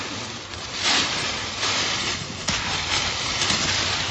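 Dry fallen leaves rustling and crackling as they are scooped up by hand into a sack, in uneven surges with a sharp crack near the middle.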